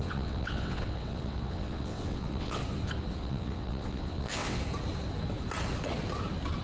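Badminton rally: rackets striking the shuttlecock, four sharp hits roughly one to two seconds apart from about two and a half seconds in, with a few lighter taps from the players' footwork in between.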